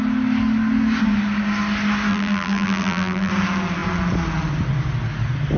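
Car engine running with a steady drone that steps down in pitch about half a second in and then falls slowly, as the car pulls away down the road, over a hiss of road noise.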